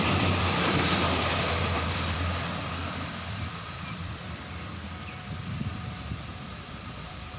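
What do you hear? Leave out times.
State Railway of Thailand diesel railcar approaching and running past.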